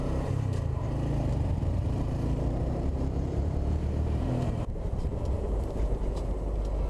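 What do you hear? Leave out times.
2017 Honda Grom's 125 cc single-cylinder engine running under the rider, its pitch rising and falling as it revs and eases off through the gears.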